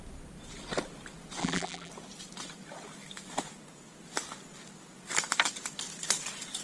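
Irregular sloshing, snaps and crackles of someone moving through shallow swamp water and vegetation, with a cluster of sharp crackles about two thirds of the way in.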